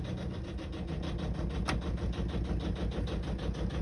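Yanmar 2QM15 two-cylinder marine diesel chugging in an even, rapid rhythm as it is started after a year laid up. There is a single sharp click about two seconds in.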